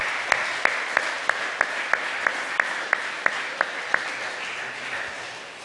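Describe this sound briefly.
Audience applause.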